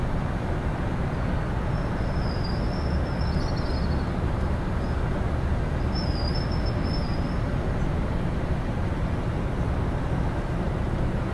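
Steady low engine rumble of heavy machinery, with two brief high-pitched chirps, one about two and a half seconds in and another about six seconds in.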